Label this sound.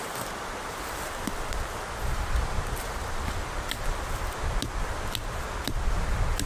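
knocks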